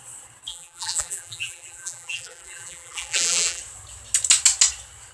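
Small drips and faint scuffles from wet baby raccoons on a tiled floor, then a short loud hissing burst a little before the middle and a quick run of sharp clicks just after it.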